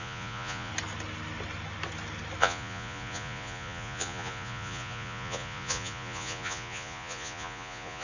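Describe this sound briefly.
Scattered plastic clicks, taps and knocks as the vacuum cleaner's plastic housing and internal wiring are handled, over a steady low hum.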